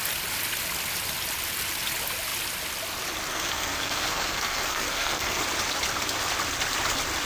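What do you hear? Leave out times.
Koi pond waterfall, fed by a pump moving about 4,500 gallons an hour, with water cascading over stacked stone and splashing into the pond in a steady rush.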